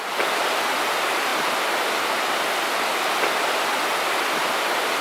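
Rushing water from a creek or river, a steady even hiss without pause.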